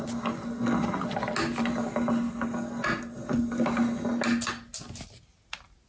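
Meat grinder forcing a candy bar through its cutter: gritty crunching over a steady low hum, with sharp cracks about one and a half, three and four and a half seconds in. The grinding stops about five seconds in, leaving a few faint ticks.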